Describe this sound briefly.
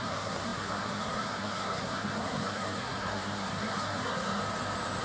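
John Deere S790 combine harvester running under load while harvesting wheat.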